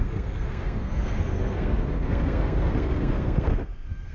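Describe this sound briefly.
Wind rushing over the microphone.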